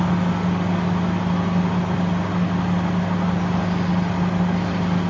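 Sharp Koki Pintar microwave oven running, a steady low hum with the fan's even whir underneath.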